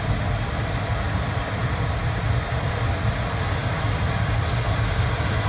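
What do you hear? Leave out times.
JR Freight EF210 electric locomotive standing with a steady low hum.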